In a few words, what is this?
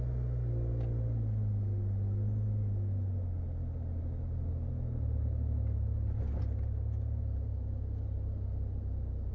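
car engine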